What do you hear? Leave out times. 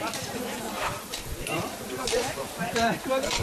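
Bike polo play.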